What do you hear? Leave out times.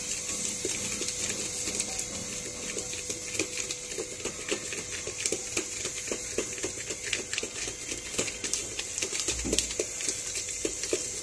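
Fingertips patting and pressing soft dough flat on a wet plastic sheet over a steel plate: faint, quick, irregular taps and light plastic crinkles over a steady faint hiss.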